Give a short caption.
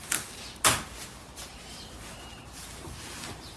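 Plastic film and bubble-wrap packaging around a kayak rustling and crinkling as it is handled and pulled, with irregular sharp crackles.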